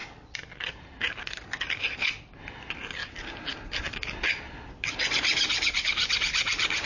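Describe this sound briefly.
Hand file rasping back and forth across the cut end of a short 3/4-inch brass pipe nipple, smoothing its sharp edge so it won't cut the rubber seal of the water heater supply line.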